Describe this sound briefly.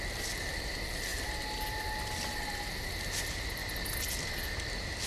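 Steady evening chorus of crickets and frogs, a continuous high trill.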